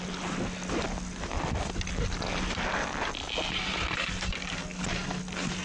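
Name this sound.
footsteps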